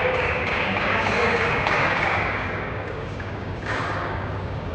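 Celluloid-type table tennis ball bouncing: a sharp tap near the end, over a fading wash of voices and hall noise after the rally.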